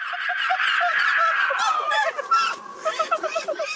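A flock of birds calling all at once, many overlapping calls with short ones repeating several times a second, dipping briefly near the end.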